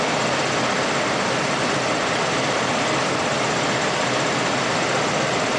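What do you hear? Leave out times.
Steady engine, propeller and wind noise inside the cabin of a Piper Cherokee light aircraft on final approach to land.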